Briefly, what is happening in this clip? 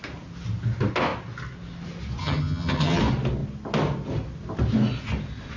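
Irregular clicks, clunks and knocks of hands and a hand tool working on the fuel tank's hose clamps and fittings in a Volkswagen Super Beetle's front trunk, with several louder clunks scattered through.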